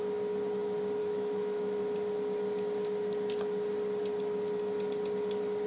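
A steady mid-pitched humming tone with faint overtones and a few light clicks. It cuts in abruptly just after the start and cuts off abruptly near the end, replacing the garage's room sound.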